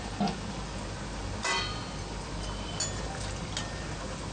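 Pieces of kothimbir vadi (steamed coriander and gram-flour cakes) deep-frying in hot oil: a steady sizzle, with a few sharp clicks, the loudest about one and a half seconds in.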